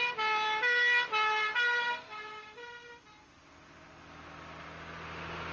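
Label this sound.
siren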